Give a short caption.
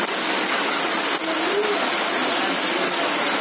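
Open wood fire burning under fish roasting in a wire grill basket, with a dense, steady crackle and hiss.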